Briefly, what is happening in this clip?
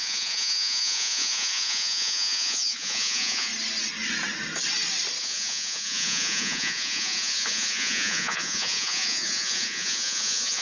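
Electric hand planer running and shaving a timber beam, its whine wavering under load.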